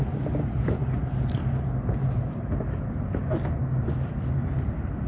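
Steady low mechanical hum of city background, fading about four and a half seconds in, with scattered light clicks and a brief high chirp.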